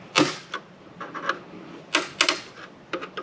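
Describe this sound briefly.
A flathead screwdriver prying at the seam of the Arcadyan ARC-XCI55AX cube gateway's plastic case, levering the side panel's clips. It gives irregular sharp plastic clicks and light scrapes.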